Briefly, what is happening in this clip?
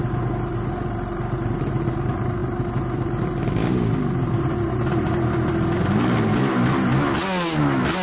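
Drag-race motorcycle engine idling steadily, with a stretch of repeated throttle blips.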